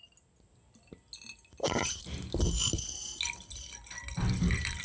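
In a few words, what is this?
pouring water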